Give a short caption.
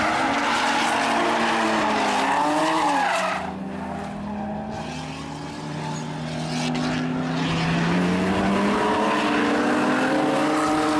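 Drift cars sliding through corners: engines revving up and down hard over a continuous screech of tyres skidding and squealing.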